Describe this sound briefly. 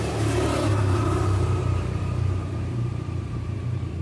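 A car passing on the road.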